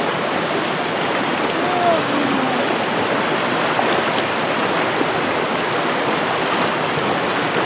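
River water rushing over rocks: a steady, unbroken rush of flowing water.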